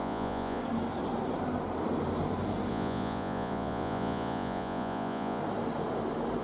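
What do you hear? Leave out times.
Grand Central Class 180 Adelante diesel multiple unit passing at speed, its underfloor diesel engines running steadily under the rumble of its wheels on the rails.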